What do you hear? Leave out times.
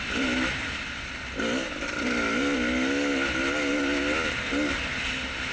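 Beta 250 RR two-stroke dirt bike engine running under constantly changing throttle, its pitch rising and falling as the rider opens and closes the throttle over and over.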